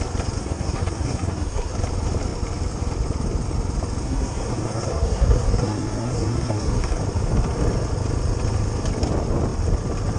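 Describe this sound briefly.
Suzuki DR350SE's single-cylinder four-stroke engine running as the trail bike rides along a stony track, with a steady low rumble of wind on the microphone.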